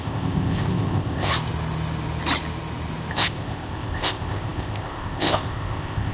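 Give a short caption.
Swimming-pool water at the camera.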